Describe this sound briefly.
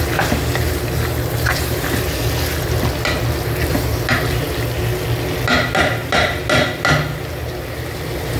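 Wooden spatula stirring squid and onions in a pan, scraping and knocking against the pan at irregular intervals over a steady sizzle.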